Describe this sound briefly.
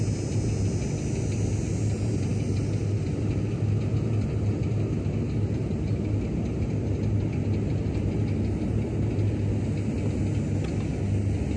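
Steady low rumble with a constant hum, unchanging throughout, with no distinct putter strike or ball-in-cup sound standing out.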